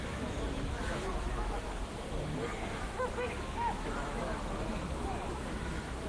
Rīga, Latvia, walk in zoo
walk in zoo. sennheiser ambeo smart headset recording
Vidzeme, Latvija, 13 August 2022, ~15:00